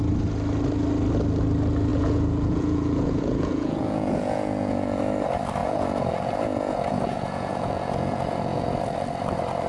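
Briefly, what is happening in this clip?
Small Yamaha motorbike engine running steadily while riding a rough dirt track.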